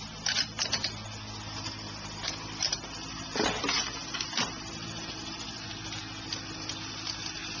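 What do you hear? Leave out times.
Clicks and knocks of hands and fittings at a chainsaw's spark plug as the rubber plug cap is pulled and the plug taken out.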